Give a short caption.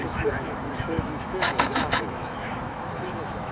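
Distant voices of players and spectators calling across an open field.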